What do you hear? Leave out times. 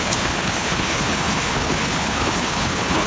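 Steady rain falling on a swimming pool and wet paving: an even hiss with scattered sharp drop ticks.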